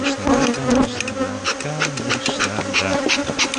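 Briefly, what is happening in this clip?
Honeybees buzzing in a steady swarm around an opened hive, agitated and defensive.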